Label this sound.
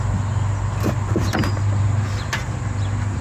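chicken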